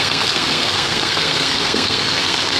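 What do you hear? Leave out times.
Lamb liver adobo frying in its own sauce in a pan, a steady sizzling hiss.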